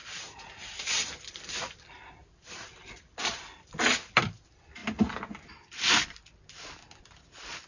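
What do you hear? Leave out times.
Short hand broom of bundled dry stems sweeping a felt rug and the floor, a run of irregular brushing swishes.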